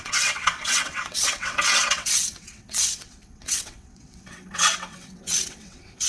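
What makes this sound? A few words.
ratchet wrench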